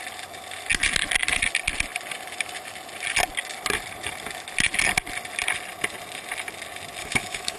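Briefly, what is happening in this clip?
Underwater sound picked up through a GoPro's waterproof housing: a steady faint hum with irregular clusters of sharp clicks and knocks.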